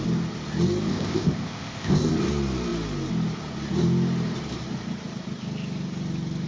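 VW Mk7 Golf R's turbocharged 2.0-litre four-cylinder revved in four quick throttle blips at standstill, the pitch rising and falling with each. It settles back to a steady idle about four and a half seconds in. The airbox has its snow guard removed and a K&N panel filter fitted, to bring out more intake and turbo sound.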